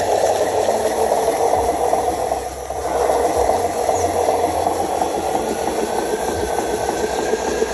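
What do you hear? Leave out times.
Radio-controlled model vehicle's small electric motor and gears running with a fast rattle.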